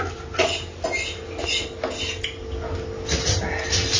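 Metal utensils clinking and scraping against steel dishes: a scatter of light, separate clinks over a faint steady hum.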